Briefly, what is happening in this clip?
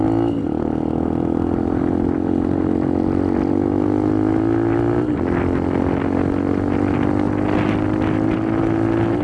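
Benelli TNT 125's small single-cylinder engine pulling up through the gears, its pitch rising and dropping back at each shift.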